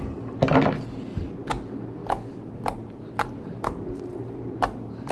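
Thin, jiggly slime packed with foam beads being squeezed and poked by hand, making short sharp pops and crackles about every half second, with a louder crackle just under a second in.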